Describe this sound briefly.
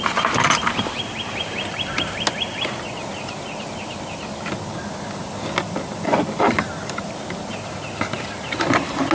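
Scattered clicks and knocks of hands working at plastic dashboard trim.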